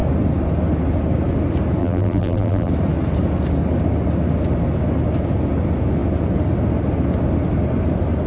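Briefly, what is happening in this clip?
Steady cabin noise of a Boeing 737-900ER in flight, the constant low rush of engines and airflow, with a few faint crinkles of snack wrappers and a cardboard box being handled.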